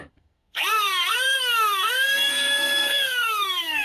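Lepus Mk2 foam-dart blaster's flywheel motors spinning up with a rising whine about a second in. The pitch dips and climbs again twice, holds steady with a rougher motor noise underneath, then winds down near the end. It is a test run after rewiring the motors through a single MOSFET on a small 2S LiPo, and it works.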